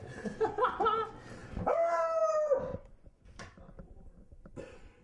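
Beagle giving a few short yelps, then one long bay about two seconds in that falls away at its end. It is excited at its people coming home after a day away.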